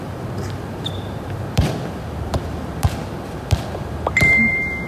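A series of about six sharp thuds at irregular spacing, with a short steady high tone starting about four seconds in.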